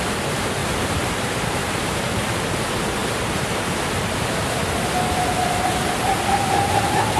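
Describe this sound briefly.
Steady, even rushing noise.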